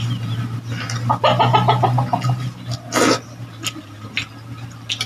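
A short run of quick, pitched animal calls about one and a half seconds in, over a steady low hum, then a brief sharp noise a little after three seconds.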